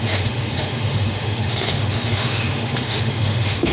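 Light rustles and taps of supplies being handled on a work table, with one sharp click near the end, over a steady low hum.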